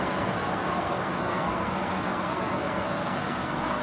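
Steady fairground din: an even rushing noise with no single sound standing out.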